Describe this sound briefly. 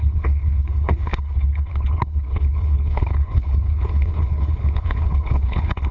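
Mountain bike ridden along a dirt trail, heard through a camera on the handlebars: a steady low rumble of wind and trail vibration, with frequent clicks and rattles from the bike over the rough ground.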